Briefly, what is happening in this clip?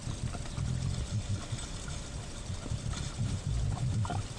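Collared peccaries foraging right at the trail camera, a steady irregular low rumble of movement and chewing close to the microphone.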